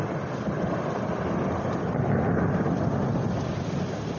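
Thunder rolling during a heavy thunderstorm: a long, deep rumble that swells up right at the start and peaks about halfway through.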